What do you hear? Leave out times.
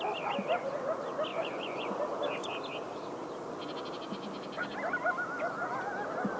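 A pack of coyotes yipping and howling together, many short wavering, quavering calls overlapping throughout.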